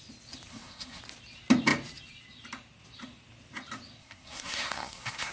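Handling noise: scattered small clicks and taps, one loud knock about one and a half seconds in, and a rustling near the end.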